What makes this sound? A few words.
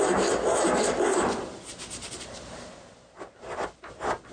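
hand file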